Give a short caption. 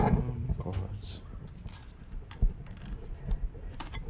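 A man's indistinct mumbled voice among knocks and thumps of objects being handled.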